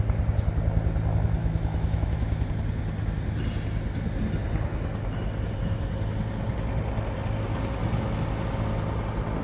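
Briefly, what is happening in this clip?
Heavy bulldozer diesel engine running steadily.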